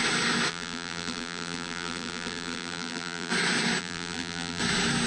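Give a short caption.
Milling machine running, its spindle driving a 90-degree double-sided end mill along an axle shaft as it cuts a spline groove: a steady whir with a constant high, thin whine.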